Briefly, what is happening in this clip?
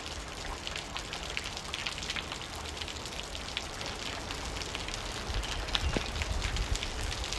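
Heavy rain falling steadily, a dense patter of drops splashing on a wet surface with sharp individual drop hits, over a low rumble.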